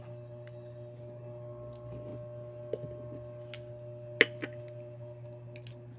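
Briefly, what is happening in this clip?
Sharp clicks and knocks from a can of metal polish being handled, opened and set down.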